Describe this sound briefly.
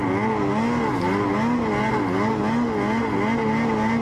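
Snowmobile engine running under throttle, its pitch wavering up and down constantly.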